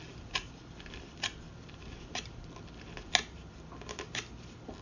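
Small sharp clicks from handling the top of a fishing float while fitting its battery-powered night light: four single clicks about a second apart, then a quicker run of fainter ones near the end.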